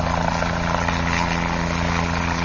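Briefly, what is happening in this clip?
Helicopter rotor and engine running steadily overhead as it comes in to land.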